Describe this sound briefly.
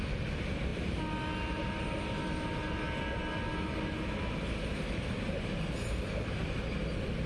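Long container freight train hauled by a WAG12B electric locomotive rolling past, with a steady heavy rumble of wheels and wagons on the rails. A train horn sounds three long blasts.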